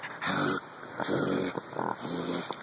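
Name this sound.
raccoon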